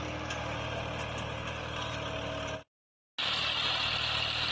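Massey Ferguson 260 tractor's three-cylinder diesel engine running steadily under load while pulling an 11-tine cultivator. The sound cuts out for about half a second just before the middle, then returns louder.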